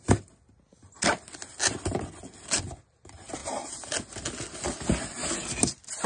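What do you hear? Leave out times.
Cardboard box handled and opened by hand: irregular rustling, scraping and knocks of the cardboard.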